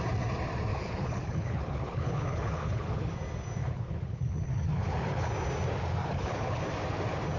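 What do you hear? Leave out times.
Heavy rain pelting a car's roof and windscreen, heard from inside the moving car, with the windscreen wipers sweeping and the car's engine and wet tyres running low underneath. A steady, loud hiss that swells a little now and then.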